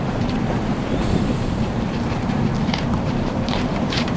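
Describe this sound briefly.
German Shepherd dog panting steadily.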